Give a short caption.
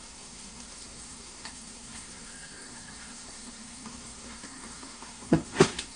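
Steady low hiss, with a few short knocks or clicks.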